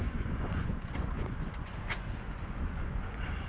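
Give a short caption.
Wind rushing over a bicycle-mounted action camera's microphone while riding, with city car traffic running alongside.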